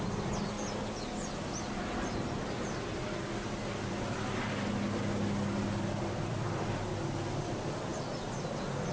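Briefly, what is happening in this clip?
Lava fountaining and flowing through burning forest: a steady, rumbling, noisy roar.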